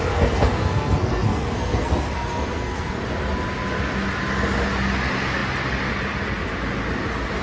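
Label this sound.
tram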